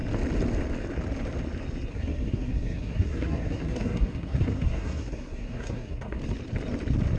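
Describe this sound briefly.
Wind buffeting a helmet- or chest-mounted action camera's microphone as a Santa Cruz Nomad full-suspension mountain bike rolls fast down dirt singletrack, with tyre crunch and scattered knocks and rattles from the bike over rough ground.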